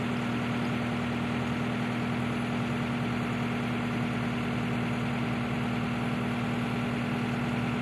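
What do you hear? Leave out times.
A heavy diesel engine idling steadily: an even, constant drone with no revving.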